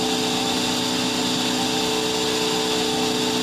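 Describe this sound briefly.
3D printer running while its hot end extrudes filament freely into the air.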